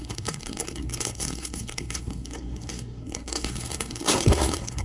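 Crinkling of a Pokémon card's plastic wrapper being picked and torn open by hand, in many small crackles, with one louder crackle about four seconds in.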